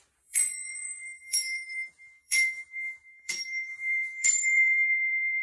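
Glockenspiel notes struck with mallets: five single strikes about a second apart, each ringing on at the same high pitch but with a different bright overtone colour, the same note played on five different glockenspiels in turn.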